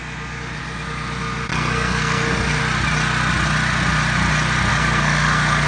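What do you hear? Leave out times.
Coleman Powermate 3500 open-frame generator's Subaru single-cylinder engine running steadily.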